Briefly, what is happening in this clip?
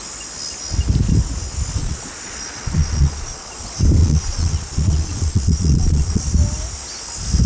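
A steady, high-pitched chorus of insects droning without a break.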